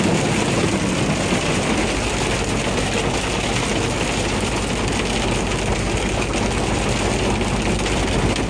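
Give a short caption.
Heavy rain and hail pelting a truck cab's roof and windshield: a dense, steady hiss crowded with small hits, over the steady low hum of the idling truck engine.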